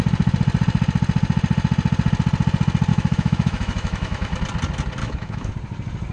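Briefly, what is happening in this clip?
Rental go-kart's small engine running under the driver's seat as the kart is driven at speed.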